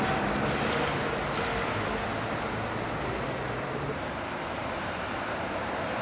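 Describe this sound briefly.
An articulated city bus passes close by with a falling whine and fades away.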